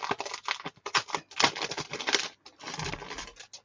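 Plastic wrapper crinkling and crackling in quick irregular bursts of rustle as it is pulled off a Stampin' Cut & Emboss embossing folder.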